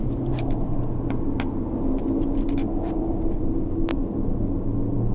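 Scattered light clicks and taps of a phone being handled and fitted into a holder, with one sharper click about three and a half seconds in, over a steady low hum.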